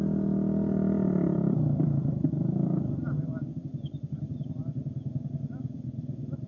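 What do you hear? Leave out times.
A motorcycle passing close by on the road.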